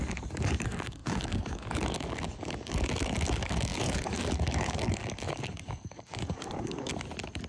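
Plastic snack bag of Chex Mix Muddy Buddies crinkling as it is handled and opened, a dense crackling that grows louder through the middle and thins out near the end.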